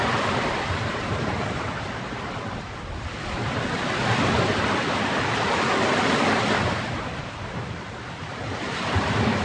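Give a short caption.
Ocean waves washing in.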